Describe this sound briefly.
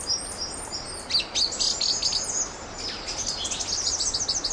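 Small songbirds chirping and singing, many short high-pitched calls and quick trills overlapping, over a low steady background of outdoor noise.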